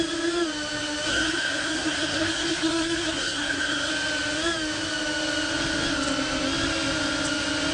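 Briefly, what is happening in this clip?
Ducted cinewhoop FPV drone (iFlight CineBot30) motors and propellers whining in flight, the pitch rising and falling constantly with the throttle.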